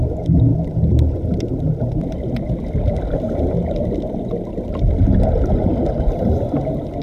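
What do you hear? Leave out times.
Muffled underwater rumble and gurgling heard through a camera's waterproof housing.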